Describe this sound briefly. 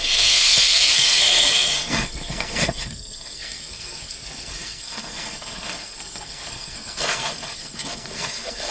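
Nylon fabric rustling and crinkling as a sleeping bag and a Coleman inflatable sleeping pad are handled and stuffed into sacks.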